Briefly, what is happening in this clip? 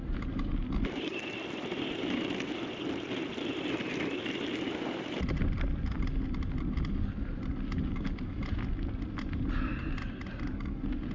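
Tyres rolling over a gravel path, with a constant crackle of grit and a steady rush of wind on the microphone.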